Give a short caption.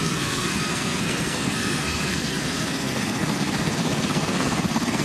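Sikorsky S-70B-2 Sea Hawk helicopter running on the ground with its rotors turning: a steady turbine whine over the rotor noise.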